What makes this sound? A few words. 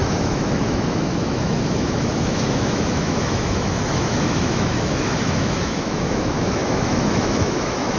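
river rapids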